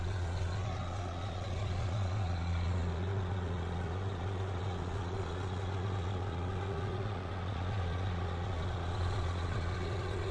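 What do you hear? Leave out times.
Swaraj 855 tractor's three-cylinder diesel engine running steadily under heavy load as it pulls a fully loaded trolley of soil.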